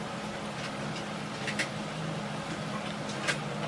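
Low, steady background hum with a few faint, brief clicks, a pair about two seconds in and more near the end.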